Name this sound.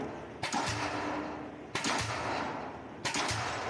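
pile driver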